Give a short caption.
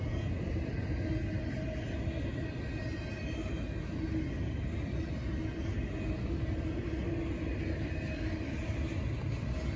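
Double-stack intermodal container train's well cars rolling past, a steady rumble of steel wheels on the rails.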